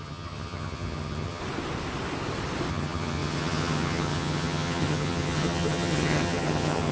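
Ocean surf: a wave breaks and washes in, building steadily to its loudest a little after halfway, then easing off near the end.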